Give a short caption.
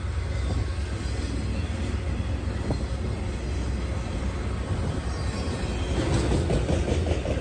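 Union Pacific freight train passing close by.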